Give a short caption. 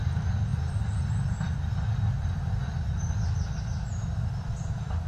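Narrow-gauge Bord na Móna peat train hauling loaded peat wagons, a steady low rumble along the bog railway.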